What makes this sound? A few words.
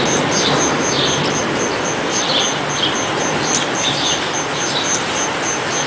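birds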